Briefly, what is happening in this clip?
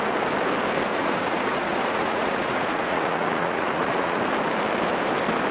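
Steady rush of air over the microphone of a camera flying with a paraglider, an even hiss with no breaks.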